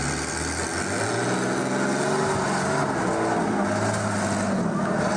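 Monster truck's big-block V8 revving up and down as the truck climbs onto a car.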